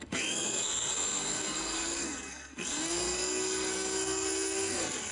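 Small electric food chopper (mini food processor) run twice in short pulses, each run about two seconds long and opening with a quick rising whine of the motor before holding steady. It is crushing onion, coconut, garlic and spices into a coarse masala paste.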